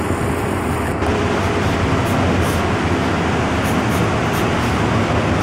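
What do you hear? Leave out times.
Pencil strokes scratching faintly on sketchpad paper, over a steady room hum.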